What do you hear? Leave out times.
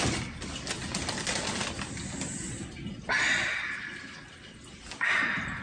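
Tissue paper rustling and crinkling as a leather sneaker is unwrapped in its cardboard box and lifted out.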